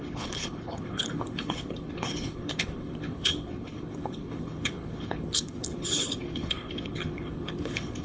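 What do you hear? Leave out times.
Close-up chewing of a mouthful of food, with irregular wet mouth smacks and sharp little clicks scattered throughout, over a faint steady hum.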